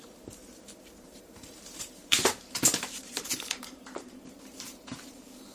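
Rustling and crunching of someone moving through weeds and rubble, with scattered light clicks and a short cluster of louder crunches about two and a half seconds in, over a faint steady hum.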